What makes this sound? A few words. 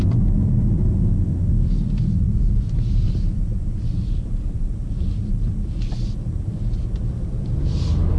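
car engine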